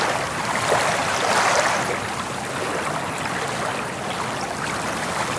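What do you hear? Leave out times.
Soft ocean waves washing onto a beach.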